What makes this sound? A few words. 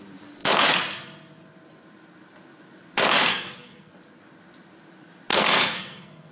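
pistol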